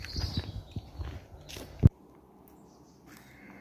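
Footsteps crunching on a dirt woodland path, irregular and soft, with a faint bird chirp near the start. About two seconds in they stop abruptly with one sharp click, and near silence follows.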